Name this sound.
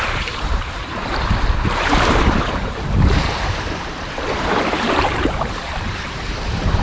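waves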